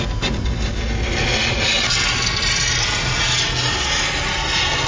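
A hard card squeegee edged with Teflon tape scraping over wet window film on car glass, a rough rubbing sound that is loudest about two seconds in.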